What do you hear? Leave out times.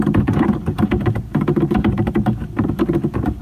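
Typing on a laptop keyboard: quick, irregular keystrokes.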